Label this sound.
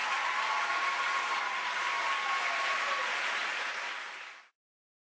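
applause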